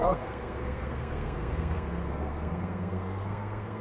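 Steady noise of a car driving along a city street: a low, even engine hum under road and traffic noise.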